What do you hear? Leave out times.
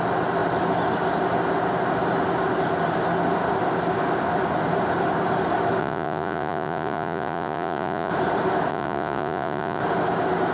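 A steady mechanical hum: a constant low drone under an even hiss of noise, unchanging throughout. Faint high chirps come and go a few times over it.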